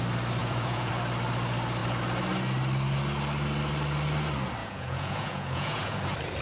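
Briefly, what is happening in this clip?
Non-turbo Mitsubishi L200 diesel engine running out of the vehicle with no coolant in it, on a bench test before it is fitted.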